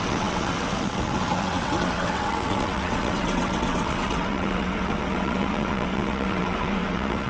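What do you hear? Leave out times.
Heavy diesel dump truck engines running as a loaded truck pulls past and drives off.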